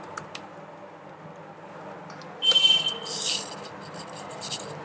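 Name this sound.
computer mouse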